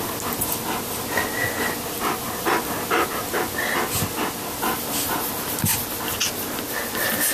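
Rottweiler panting softly, with scattered faint clicks and scratches and a few brief high squeaks.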